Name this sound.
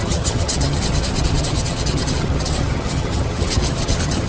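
polishing pad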